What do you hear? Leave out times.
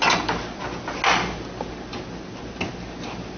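PCIe power cable connector being worked into the graphics card's power socket: a few light plastic clicks and rubs.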